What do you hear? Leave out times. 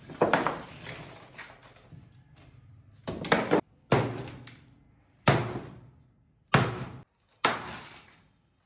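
Demolition work: an irregular series of hard knocks and thuds, each dying away quickly.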